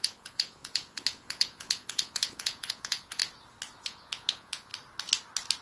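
A rapid run of sharp clicking taps, about four to five a second, uneven in loudness, over a faint hiss.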